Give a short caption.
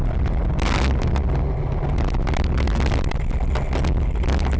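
Heavy wind buffeting and rumble on a camera microphone riding on a cyclocross bike at speed over a dirt course, with frequent knocks and rattles from the bike over rough ground.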